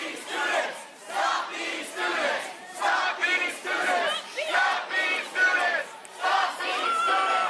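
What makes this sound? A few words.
crowd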